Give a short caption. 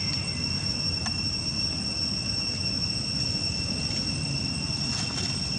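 A steady, high-pitched insect drone with one unchanging tone, over a low rumble.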